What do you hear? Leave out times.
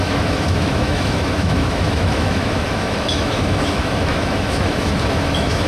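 Low, steady rumbling drone from live stage amplifiers and instruments between songs, with a few soft thumps.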